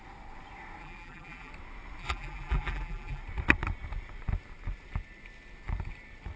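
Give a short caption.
Mountain bike rolling down a dirt trail, heard through a GoPro riding on the bike or rider: a low rumble of tyres on dirt with frequent knocks and rattles from bumps, louder in stretches.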